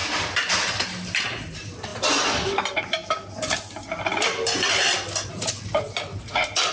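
Metal kitchen utensils and dishes clattering in quick, irregular clicks and knocks, with stretches of scraping, over a steady low hum.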